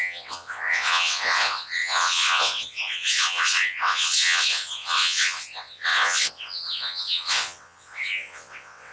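Irregular splashing and sloshing of shallow water as hands grab a catfish inside a bamboo polo fish trap, with birds chirping now and then.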